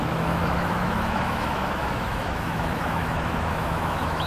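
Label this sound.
vehicle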